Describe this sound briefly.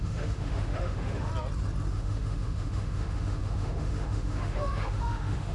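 Fire engine's diesel engine idling with a steady low rumble, with people talking in the background.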